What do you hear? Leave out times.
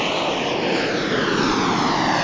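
Turbine engine of an EA BDX radio-controlled jet in flight.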